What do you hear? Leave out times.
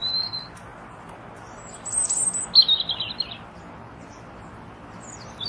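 Small woodland songbirds calling.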